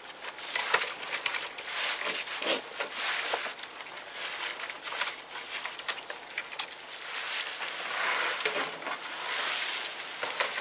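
Handling noise from laptop reassembly: scattered small clicks and taps of a tool and fingers on the plastic and metal parts of the open laptop, over light scraping and rustling. A longer sliding scrape comes about seven and a half seconds in, and the optical drive is set against its bay near the end with a sharp click.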